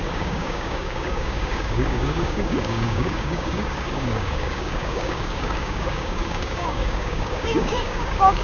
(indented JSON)
{
  "title": "Bondgate Without, Alnwick, UK - overflow and uprising ...",
  "date": "2019-11-05 11:25:00",
  "description": "overflow and uprising ... alnwick gardens ... open lavaliers clipped to sandwich box ... placed above one of four outflows of a large man made pond ... also water welling up from the middle of the pool ... only one chance to record so includes the visits of numerous folk ...",
  "latitude": "55.41",
  "longitude": "-1.70",
  "altitude": "70",
  "timezone": "Europe/London"
}